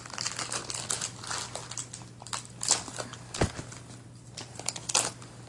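Plastic packaging crinkling and rustling as it is handled, in irregular crackles with a few sharper clicks and one knock a little past the middle.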